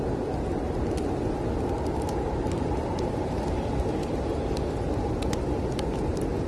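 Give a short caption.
Snowstorm wind blowing in a steady low rush with a faint whistling tone, over scattered small pops and crackles of a wood fire.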